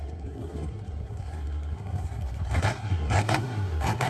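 Monster truck engine running with a deep steady rumble, then revved in short sharp bursts, mostly in quick pairs, from about halfway in.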